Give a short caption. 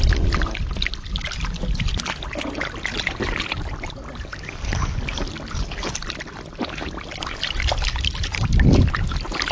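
Shallow muddy water splashing and sloshing, full of small clicks.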